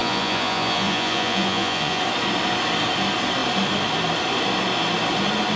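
Gas burner used to heat neon glass tubing for bending, running with a steady hiss.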